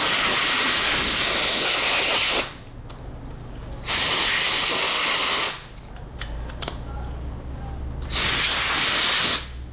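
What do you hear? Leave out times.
Loud hissing rush, like a jet of pressurized air, switched on and off several times.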